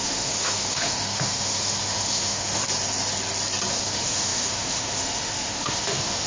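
Chicken hearts and onions sizzling in oil in a non-stick frying pan while being stirred with a metal spoon. The steady hiss of the frying is broken by occasional short scrapes and taps of the spoon against the pan.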